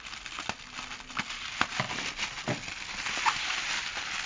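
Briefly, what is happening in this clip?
Plastic bubble wrap crinkling and rustling as it is cut with scissors and pulled off a box.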